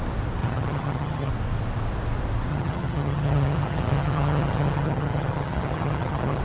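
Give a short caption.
Wind and road noise from a Kia Cerato being driven in traffic.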